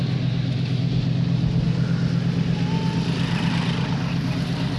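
Diesel locomotive of a loaded ore train running with a steady low engine drone as it approaches, pulsing rapidly under a haze of rail and wheel noise.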